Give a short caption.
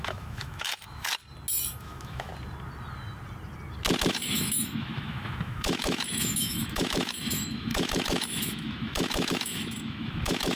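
Browning 1919A6 belt-fed machine gun in .30-06 firing on full auto in short bursts, about a dozen of them with brief pauses between.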